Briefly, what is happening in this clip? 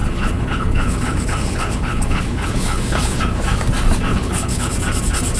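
A dog panting steadily in quick, even breaths.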